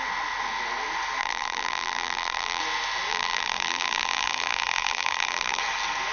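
Model train running past: the locomotives' small electric motors whine steadily over the hiss of wheels on the track. The sound swells and turns brighter about three and a half to four and a half seconds in as the locomotives go by close.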